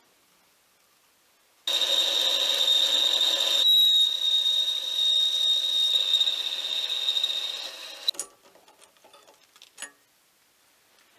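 Mini lathe boring out a hole in a part held in a four-jaw chuck: a sudden cutting sound with a steady high-pitched ringing tone that lasts about six seconds, then fades. Near the end come a couple of sharp metallic clicks as the part is handled in the chuck.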